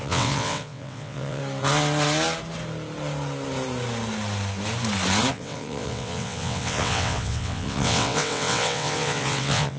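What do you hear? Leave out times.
Car engines revving hard and dropping back over and over as old hatchbacks ram one another in a demolition derby, with repeated sharp crashes of bodywork hitting bodywork.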